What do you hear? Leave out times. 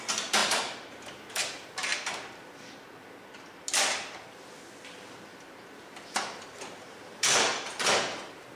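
Plastic covers, doors and latches of a Kyocera KM-C2525E colour copier and its document finisher being opened and handled to clear a paper jam: a long, irregular series of sharp clicks, clacks and knocks.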